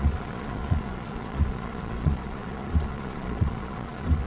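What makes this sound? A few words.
windshield wiper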